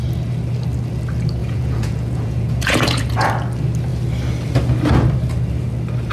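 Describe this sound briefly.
Cold milk poured from a plastic jug into a stainless steel mixing bowl of instant pudding powder, in several short pours and splashes with pauses between them, over a steady low hum.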